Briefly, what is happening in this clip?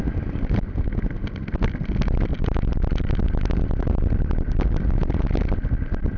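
Minibike engine at race pace, heard through an onboard camera, with heavy wind buffeting on the microphone.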